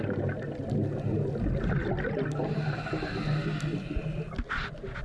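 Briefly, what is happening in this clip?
Scuba breathing through a regulator underwater.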